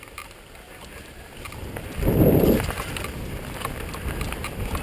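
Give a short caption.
Mountain bike riding fast over a dirt forest trail: the tyres rumble over the ground and the bike rattles and clicks over bumps, with wind buffeting the camera microphone.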